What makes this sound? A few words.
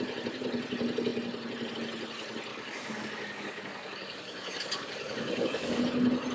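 motorcycle engine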